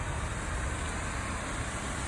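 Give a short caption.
Steady low rumble of a car engine running.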